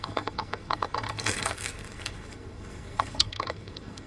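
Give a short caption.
Camera lens autofocus motor ticking in about a dozen short bursts of rapid clicks as it hunts for focus, over a faint steady hum.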